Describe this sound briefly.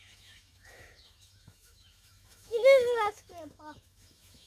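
A few short, high-pitched wordless calls from children's voices.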